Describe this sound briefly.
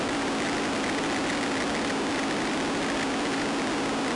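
Paramotor engine and propeller running steadily in flight, a loud unchanging drone at one pitch, mixed with rushing air on the microphone.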